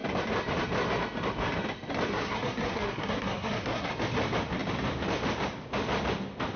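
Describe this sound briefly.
Freight train cars rolling past close by: steel wheels rumbling on the rails with a rapid, unbroken clickety-clack over the rail joints.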